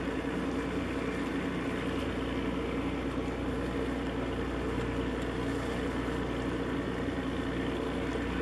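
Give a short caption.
Steady low drone of a ship's diesel engine running close by, a constant hum that does not change.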